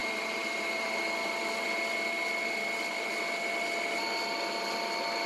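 Food processor motor running at a steady high whine while blending garlic and egg white as oil is drizzled in through the feed tube to emulsify it into garlic sauce. It is switched off and stops abruptly at the very end.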